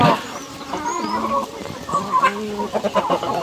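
A flock of chickens clucking, with many overlapping calls, stirred up by someone trying to catch one of them.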